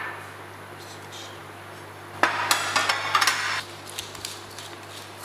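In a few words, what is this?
pepper mill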